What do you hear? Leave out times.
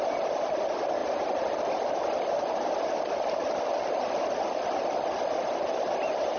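Steady rushing of flowing river water, an even noise with no breaks.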